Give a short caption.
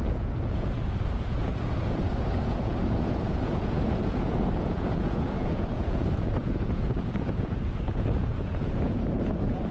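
Rushing wind buffeting the microphone and the rumble of a soapbox racer's wheels rolling fast downhill on asphalt. There is no engine, and the noise stays steady throughout.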